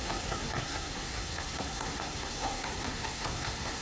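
Wire whisk clicking against the sides of a glass measuring cup as a thin sauce is whisked: a run of faint, light clicks, about four a second.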